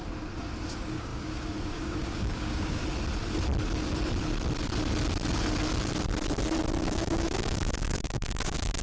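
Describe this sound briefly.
Tornado roar.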